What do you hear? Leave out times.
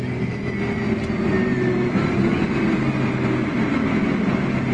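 Iveco Urbanway 18 articulated bus with a compressed-natural-gas engine, heard from inside while under way: a steady engine and drivetrain hum with road noise.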